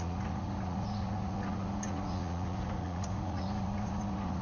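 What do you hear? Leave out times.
Rotisserie motor humming steadily as it drives the geared skewers.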